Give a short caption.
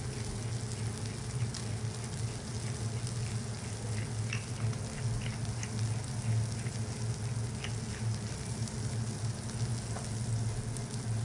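Food sizzling on a teppanyaki iron griddle, a steady frying hiss with scattered light clicks, over a steady low hum.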